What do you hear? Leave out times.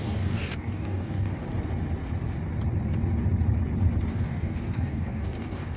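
Low, steady rumble of a car's engine and tyres heard from inside the cabin while driving slowly, with a few faint light knocks.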